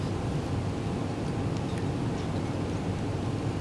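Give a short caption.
Steady low background hum of room tone.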